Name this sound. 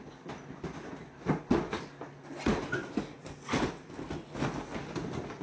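inflatable boxing gloves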